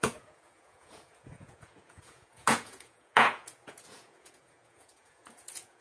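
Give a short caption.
Large kitchen knife chopping grilled pork belly on a wooden cutting board, in irregular sharp strikes.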